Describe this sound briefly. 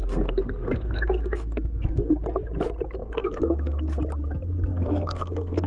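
Water rushing and bubbling around an underwater camera during a dive, swelling and fading several times, with many sharp clicks and crackles throughout.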